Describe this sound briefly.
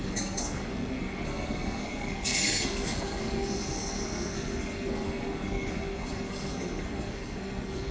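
Vande Bharat Express electric train set rolling past along a station platform: steady running noise with an even electric hum.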